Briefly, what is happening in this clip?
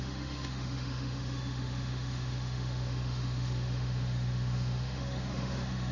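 Diesel engine of a CAT compact excavator running steadily under load as it swings a bucket of soil over a dump truck, with the truck's engine also running.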